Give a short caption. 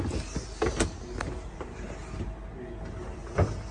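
Handling noise: scattered knocks and clicks over a low steady rumble.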